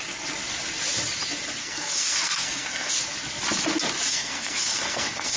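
Baked leaf wrapping rustling and crinkling in short bursts as hands pull the parcel open, with a few soft crackles and knocks against the steel plate about three and a half seconds in.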